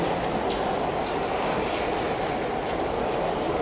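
Steady rumbling noise of a train running in the underground station tunnel, with a few faint clicks.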